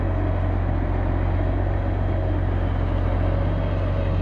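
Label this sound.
truck engine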